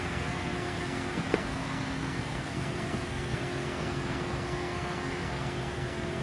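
Steady mechanical hum of indoor room tone, with a few faint steady tones in it and a small click about one and a half seconds in.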